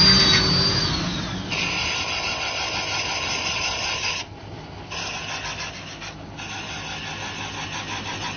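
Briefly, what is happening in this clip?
Electric die grinder with a small abrasive wheel grinding down flame-spray weld on a cast-iron transmission housing, its motor whine sagging in pitch as the wheel bites and recovering as it eases off.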